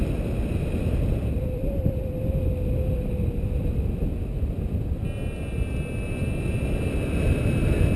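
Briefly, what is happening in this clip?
Airflow rushing over an action camera's microphone in paraglider flight.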